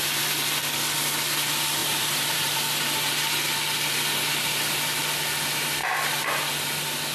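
Raw chicken cubes sizzling in hot oil with fried onion and garlic in a pressure cooker pot, being stirred with a wooden spoon: a steady, loud sizzle. Two sharp knocks sound about five and a half seconds in.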